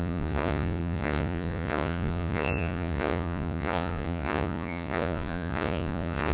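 A marching squad's shoes stamping in unison on paving, in a steady beat of about three stamps every two seconds.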